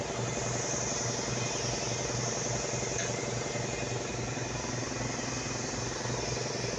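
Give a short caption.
Gravity-feed air spray gun hissing steadily as it sprays paint, over a steady low machine hum.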